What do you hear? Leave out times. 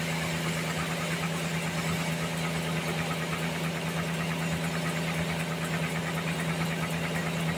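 Large band sawmill running and sawing a big trembesi (rain tree) log lengthwise into boards: a steady low machine hum under the hiss of the blade cutting.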